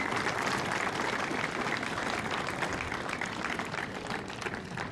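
Audience applauding, a steady patter of many hands clapping that thins out toward the end, with a short high whistle right at the start.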